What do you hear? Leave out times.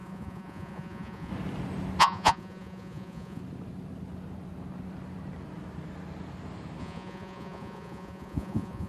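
Diesel freight locomotives approaching in the distance: a steady low engine drone.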